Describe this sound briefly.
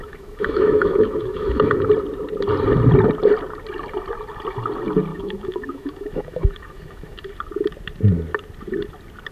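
Muffled underwater water sound picked up through a camera's waterproof housing.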